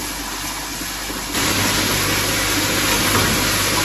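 Food sizzling in a hot frying pan, at first sausage slices frying in margarine, with a steady hiss that jumps louder about one and a half seconds in.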